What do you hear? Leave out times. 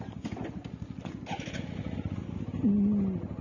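Motorcycle engine running close by.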